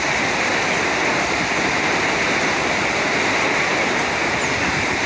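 Steady rushing of a river flowing through a deep canyon.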